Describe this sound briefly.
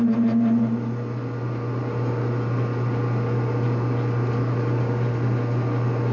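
Metal lathe running with a steady motor hum.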